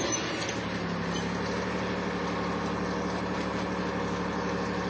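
Armoured military vehicle's engine running with a steady drone, settling into an even hum about a second in.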